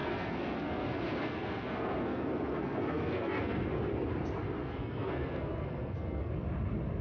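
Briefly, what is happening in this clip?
Jet engine noise from US Air Force Thunderbirds F-16 Fighting Falcons passing low overhead, very loud.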